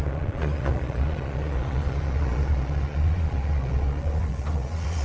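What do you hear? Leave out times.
Kobelco SK200 hydraulic excavator's diesel engine running steadily under load as the machine digs and swings.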